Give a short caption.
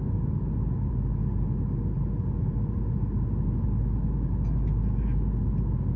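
Steady cabin noise of a Boeing 737-800 on approach: the CFM56-7B turbofans and the airflow make a constant deep rumble, with a steady hum of two tones on top.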